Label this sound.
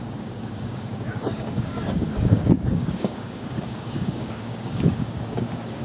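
wind noise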